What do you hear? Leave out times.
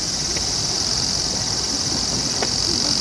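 Steady high-pitched insect chorus from the surrounding woods.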